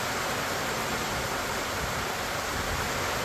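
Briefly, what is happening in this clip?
Steady summer rain falling on the leaves of pecan trees and on grass.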